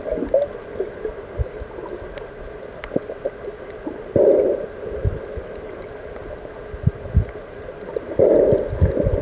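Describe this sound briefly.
Muffled underwater sound of water moving around a camera housing: irregular gurgles and swells.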